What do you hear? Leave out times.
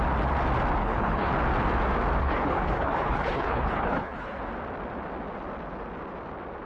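Rocket engines firing at liftoff.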